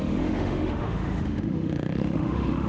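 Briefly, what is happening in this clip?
Kawasaki dirt bike engine running steadily under throttle while riding a dirt trail, heard from a camera mounted on the rider.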